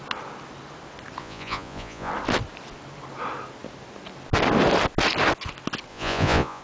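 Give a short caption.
Maine Coon cat sniffing right at the microphone.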